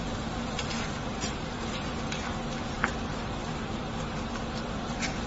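Spaghetti and meatballs in tomato sauce sizzling faintly in a frying pan. Wet squishing and scattered clicks come as a spatula tosses the noodles around the pan, over a low steady hum.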